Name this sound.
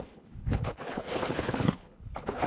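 snow shovel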